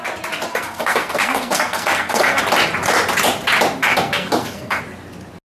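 Audience applauding, with many separate claps heard, thinning out near the end and then cutting off suddenly.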